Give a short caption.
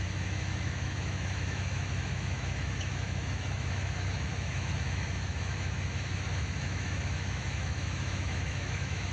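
Car ferry's engines running at a steady low drone under a constant rushing noise of wind and water as it sails.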